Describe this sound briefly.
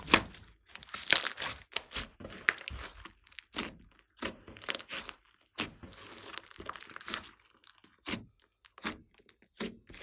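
Thick glossy slime being stretched, pulled apart and pressed by hand, sticky and full of many small clicks and pops as it tears and trapped air pockets burst. It comes in three spells with short pauses between them.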